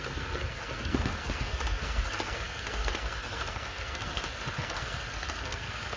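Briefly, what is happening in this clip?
Märklin H0 model train running on the layout.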